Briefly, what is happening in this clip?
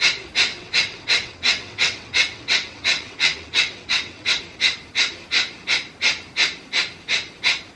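Breath of fire yoga breathing.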